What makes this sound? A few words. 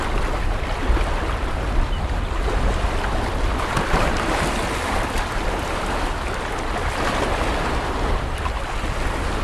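lake water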